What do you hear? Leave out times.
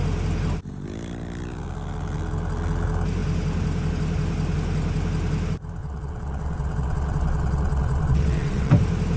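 Small single-cylinder four-stroke pit bike engines running and revving on a dirt track, in several cut segments, with a few short sharp knocks.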